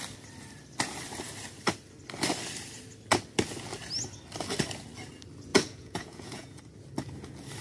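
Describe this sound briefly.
Mattock blades chopping into soil and old wood.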